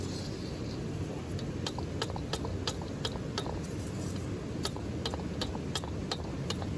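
A slotted metal skimmer scooping and sifting roasting kernels through hot sand in a steel wok. From about one and a half seconds in there is a run of sharp clicks, about two a second, as the skimmer and kernels knock against the metal. A steady low rumble runs underneath.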